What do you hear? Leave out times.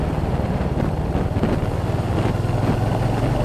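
Royal Enfield Hunter 350's single-cylinder engine running steadily at cruising speed, heard from the rider's seat.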